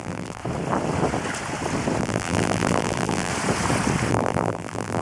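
Small waves lapping and breaking on a pebbly lakeshore, with wind buffeting the microphone.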